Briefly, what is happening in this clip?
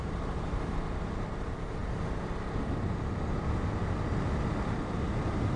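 On-board sound of a 2022 Ducati Monster's 937 cc L-twin engine pulling steadily at highway speed, under a constant rush of wind noise.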